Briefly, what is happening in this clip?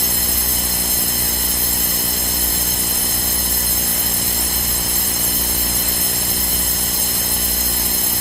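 Steady electrical hum and hiss from a light aircraft's radio and intercom audio feed in level cruise, with a low, evenly pulsing throb underneath.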